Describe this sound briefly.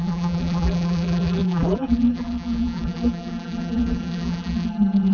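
2007 Yamaha R6's 600 cc inline-four engine running at a steady highway cruise.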